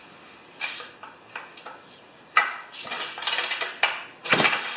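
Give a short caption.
Homelite XP 1020 two-stroke chainsaw engine being pull-started.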